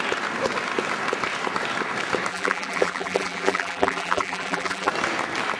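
Sustained applause from a theatre audience and actors: many people clapping steadily without a break.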